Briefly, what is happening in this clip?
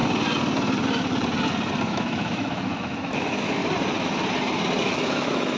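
Small auto-rickshaw engine running steadily under way, heard from inside the vehicle's cabin, with a fast, even putter.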